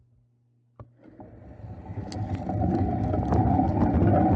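Homemade tape-measure-powered car with CD wheels setting off and rolling across a smooth floor, heard from a camera riding on board. There is a click about a second in, then a rolling whirr of wheels and axle drive with small rattling ticks that grows steadily louder as the car picks up speed.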